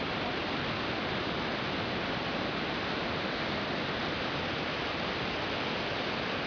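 Loud, steady rushing of water with no pauses or changes.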